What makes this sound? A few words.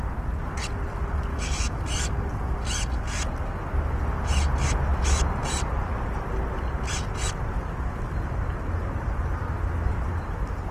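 servo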